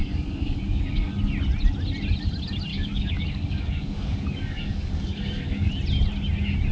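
Many small birds chirping in quick, short calls over a steady low rumble of wind on the microphone.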